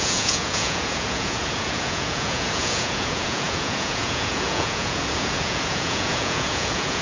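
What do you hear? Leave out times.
A down sleeping bag's nylon shell rustling in a few brief bursts as it is rolled up and squeezed into its stuff sack, over a steady hiss.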